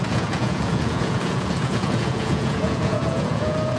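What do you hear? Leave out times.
Dense murmur of a crowd talking over a steady low rumble.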